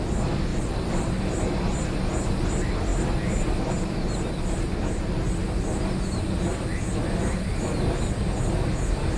Shimen, New Taipei City - The sound of wind turbines fan